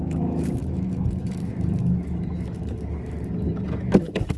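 Boat motor running steadily at idle, with a quick run of slaps and thumps about four seconds in as a landed blue catfish flops on the boat deck.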